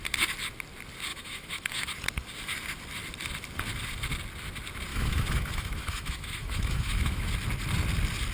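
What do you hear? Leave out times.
Storm wind buffeting the microphone over a steady rush of seawater washing across flooded pavement.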